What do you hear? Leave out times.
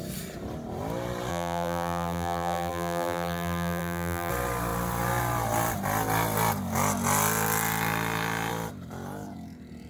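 ATV engine revving hard under load through deep mud, its pitch dropping and climbing again several times as the rider backs off and opens the throttle.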